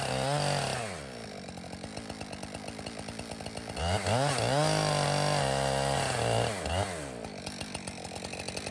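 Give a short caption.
Gas chainsaw idling with short throttle blips.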